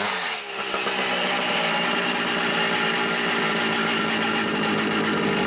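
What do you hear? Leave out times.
Two-stroke Makita gas cut-off saw with an abrasive wheel. The engine runs.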